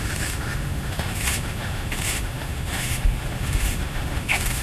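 Wind rumbling on the microphone, with a series of short scraping rustles about once a second from hands and sleeve handling fishing line and a baitcasting reel close to the microphone.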